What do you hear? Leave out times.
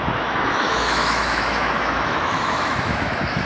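Road traffic on a city street: vehicles passing one after another, each rising and fading, about four passes.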